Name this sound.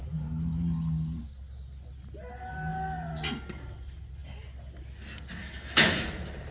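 cattle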